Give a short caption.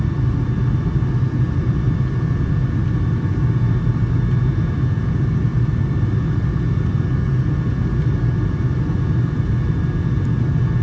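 Steady rumble of a Boeing 757-200's jet engines and rushing air heard inside the passenger cabin, deep and even, with a faint steady whine above it.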